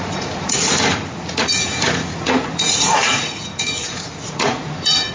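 A metal spatula stirring curry in a metal pan: about six scrapes and clinks against the pan, the later ones ringing briefly. Underneath is the low bubbling of the gravy at the boil.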